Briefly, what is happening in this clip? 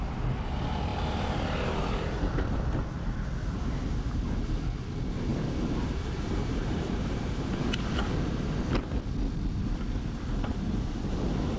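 Road traffic passing, with a steady low wind rumble on the microphone.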